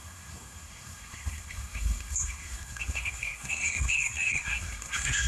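Small birds chirping in the bushes, with a quick run of twittering notes about two and a half seconds in, over a low rumbling noise; a brief rustle near the end.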